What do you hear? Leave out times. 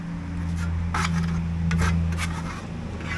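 Steel plastering trowel scraping Venetian plaster across a board wall in a series of short strokes, over a steady low hum.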